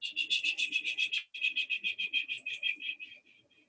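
Palms rubbed briskly together, a fast, even swishing of about ten strokes a second, with a short break about one and a half seconds in and fading out near the end.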